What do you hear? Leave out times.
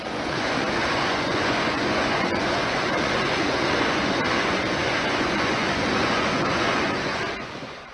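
An electric multiple-unit passenger train passes at speed across the level crossing, its wheels and rails rushing.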